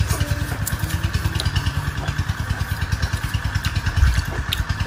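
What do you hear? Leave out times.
A small engine runs steadily in the background with a low, regular throb. Faint clicks of chopsticks and spoons against ceramic bowls come over it.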